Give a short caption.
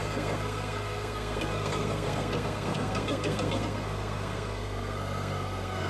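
Tractor's diesel engine running, with a few knocks early on.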